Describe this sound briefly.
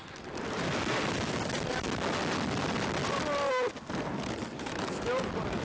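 Heavy wind rushing over the microphone of the camera mounted on a Slingshot reverse-bungee ride's capsule as it is catapulted skyward and bounces.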